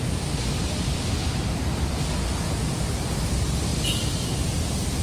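Steady outdoor background noise picked up by a phone's microphone: a low rumble under an even hiss, with a brief high chirp about three and a half seconds in.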